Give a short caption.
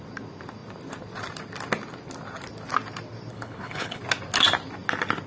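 Plastic packaging handled while unboxing earbuds: a thin clear plastic insert tray and the cling-film-wrapped charging case clicking, crackling and crinkling under the fingers. Irregular sharp clicks and crinkles.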